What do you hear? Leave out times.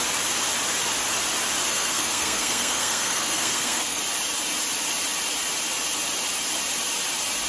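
Water gushing steadily out of a discharge hose onto a perforated plastic wash floor as soiled water is pumped through a submerged rug and purged.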